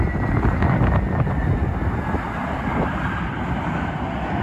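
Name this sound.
jet engine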